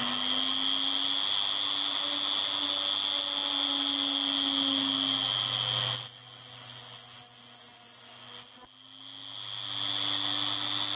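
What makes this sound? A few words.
rotary tool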